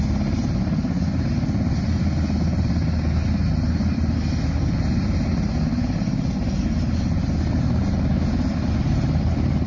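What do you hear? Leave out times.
UH-60 Black Hawk helicopter flying overhead, its rotor and twin turboshaft engines running steadily.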